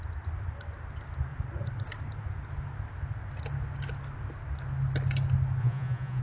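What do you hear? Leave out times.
Black squirrels foraging in crusty snow among spilled birdseed: scattered sharp ticks and crackles in small clusters, over a steady low rumble.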